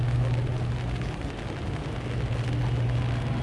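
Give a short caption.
A low, steady rumble over outdoor alley ambience.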